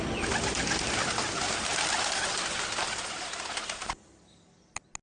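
A loftful of domestic pigeons cooing, with many short sharp sounds among the calls; it cuts off suddenly about four seconds in. Two clicks follow about a second later.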